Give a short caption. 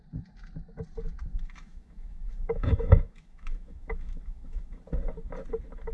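Footsteps on a dirt path strewn with dry leaves, an irregular run of steps through the whole stretch, with a few louder knocks and low rumble from the moving camera.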